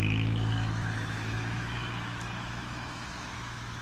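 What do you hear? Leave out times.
Road traffic passing: tyre and engine noise from cars, a van and a school bus.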